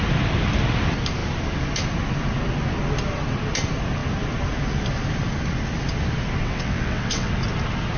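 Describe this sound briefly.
Steaks sizzling on a charcoal grill, a steady hiss with a few sharp crackles, over a steady low rumble.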